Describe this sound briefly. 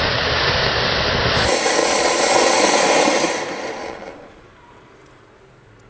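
Flower-pot firecracker (ground fountain) burning with a loud, steady hiss as it sprays sparks onto a padlock.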